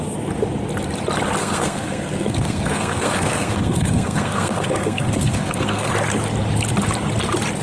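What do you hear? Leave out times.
Small boat being rowed across open harbour water.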